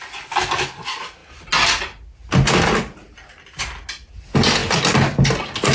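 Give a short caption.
Plastic Playmobil toy train parts being handled and set down, clattering and knocking together, with small plastic bags of parts rustling. The noises come in irregular bursts with short pauses between.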